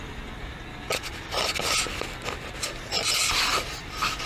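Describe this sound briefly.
Irregular bursts of rubbing and scraping from hands handling the water heater's fittings and a plastic bottle at the relief-valve outlet.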